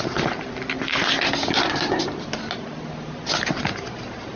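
Pages of a printed paper user manual being leafed through by hand: short papery rustles and flicks, in three or so small clusters.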